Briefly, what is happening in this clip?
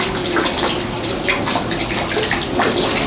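Water trickling and splashing steadily into a pool, with many small drip-like splashes.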